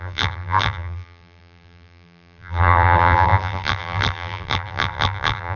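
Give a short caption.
Paintball marker firing.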